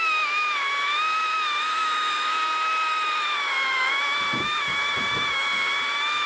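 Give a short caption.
Stihl MSA 161T battery-powered top-handle chainsaw cutting through a log: a steady, high electric whine whose pitch dips briefly now and then as the chain bites into the wood. Before the saw starts.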